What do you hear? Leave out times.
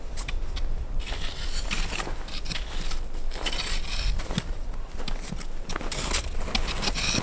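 Footsteps crunching in packed snow on snow-covered wooden steps, with the tips of trekking poles clicking and scraping.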